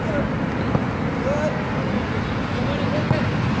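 A soccer ball being kicked: one sharp thump about three seconds in, over steady field ambience with faint distant voices calling.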